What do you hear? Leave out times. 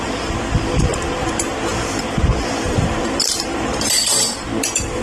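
Metal utensils, a pizza cutter wheel and a pie server, scraping and clinking against a plate as a pizza is cut and a slice is lifted.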